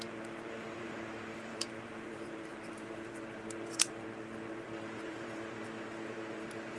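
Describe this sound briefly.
Spyderco Persistence liner-lock folding knife being flipped open and closed.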